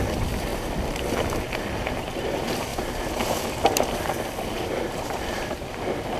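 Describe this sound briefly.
Mountain bike rolling along a dirt singletrack.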